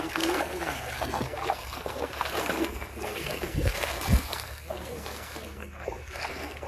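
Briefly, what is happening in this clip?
Shallow river water swishing and splashing around a person's legs as he wades, with wind rumbling on the microphone and a few low thumps.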